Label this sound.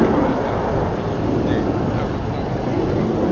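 jet aircraft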